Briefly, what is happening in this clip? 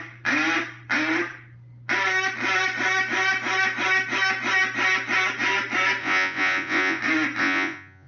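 Chick Meade reproduction Reelfoot duck call blown in a calling sequence: five separate quacks.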